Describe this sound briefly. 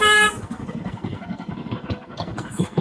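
Miniature railway train running, its wheels clicking steadily over the rail joints.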